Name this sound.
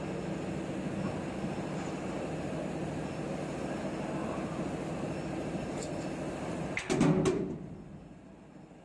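CNC lathe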